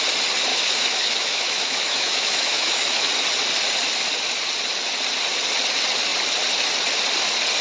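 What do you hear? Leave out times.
Small waterfall splashing into a shallow rocky stream: a steady rushing and splashing of water.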